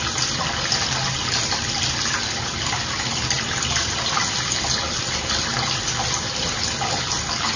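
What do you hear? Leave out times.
Thin stream of water from a wall-mounted tap running into a ceramic wash basin: a faint, steady splashing, with tiny drip-like flecks in it.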